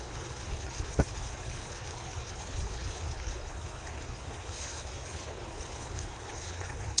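Shallow stream running over rocks in a riffle: a steady rush of water, with a low rumble beneath it. Two sharp clicks near the end.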